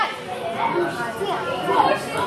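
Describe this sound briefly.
Several children's voices talking over one another in a large room.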